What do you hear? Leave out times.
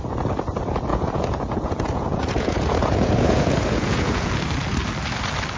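Heavy wind buffeting on the microphone over the rush of water and hull noise from a bass boat running at high speed.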